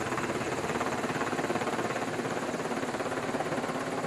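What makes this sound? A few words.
helicopter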